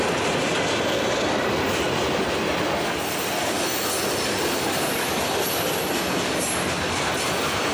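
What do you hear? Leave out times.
Freight train rolling past at close range.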